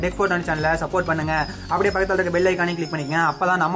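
A man's voice talking, with no other clear sound.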